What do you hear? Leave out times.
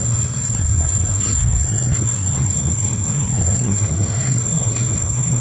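Steady, high-pitched drone of insects such as crickets or cicadas over a constant low rumble, with a few faint ticks.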